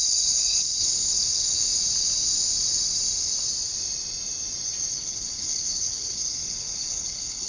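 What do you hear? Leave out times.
Steady high-pitched buzzing chorus of night insects in tropical rainforest.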